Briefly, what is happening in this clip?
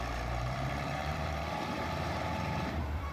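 Belarus tractor's diesel engine revving hard under load as it strains to pull free of the mud with an overloaded trolley.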